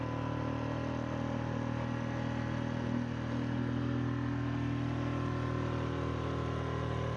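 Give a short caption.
Tiller-steered outboard motor pushing a small inflatable boat, running steadily at an even throttle.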